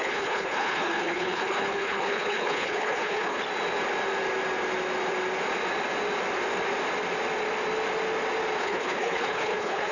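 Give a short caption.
Cabin noise of a Boeing 737-900ER on final approach: a steady rush of airflow and engine hum from its CFM56 turbofans, with a low tone that wavers slightly up and down and fainter steady higher tones.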